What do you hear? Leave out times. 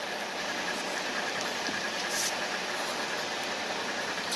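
Sheet of paper being folded and creased by hand into a glider, with scattered short rustles and crinkles over a steady hiss.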